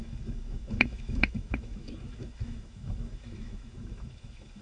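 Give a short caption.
Wind rumbling on the microphone of a kayak-mounted camera.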